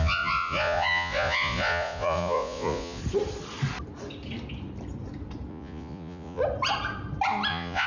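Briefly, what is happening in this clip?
Shih Tzu yelping and whining while being bathed, in several runs of short, high cries.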